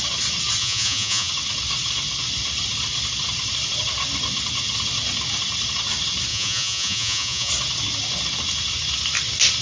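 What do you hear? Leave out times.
Bianyo marker tip scratching faintly over sketchbook paper against a steady hiss.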